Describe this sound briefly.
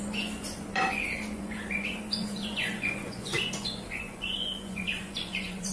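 Metal utensil clinking and scraping against a stainless steel saucepan as onions and potatoes are fried. It comes as a run of short knocks.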